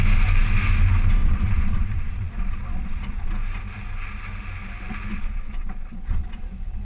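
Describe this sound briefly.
Acura Integra Type R's four-cylinder engine running hard on a dirt rallycross course, with wind noise on the hood-mounted camera.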